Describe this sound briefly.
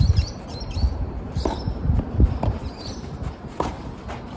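Tennis rally on a clay court.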